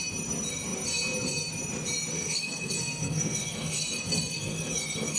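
Bells ringing rapidly and without pause: a dense, steady, high metallic ringing over a low rumble.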